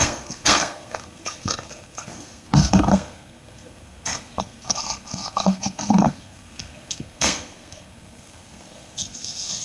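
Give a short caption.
Homemade slime being kneaded and squeezed by hand, making irregular squishing and clicking sounds.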